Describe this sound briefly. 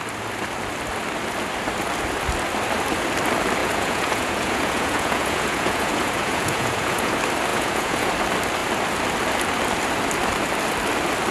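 Steady rain falling on leafy trees and shrubs.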